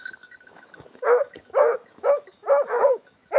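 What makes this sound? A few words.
dog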